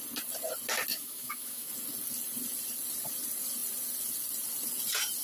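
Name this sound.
spatula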